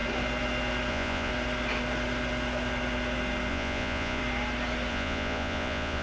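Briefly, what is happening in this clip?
Boom truck's engine and hydraulic crane pump running steadily: a low rumble under a hum of several steady tones, unchanging throughout.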